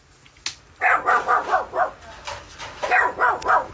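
Dog giving two quick runs of yipping barks, each about a second long, about one and three seconds in.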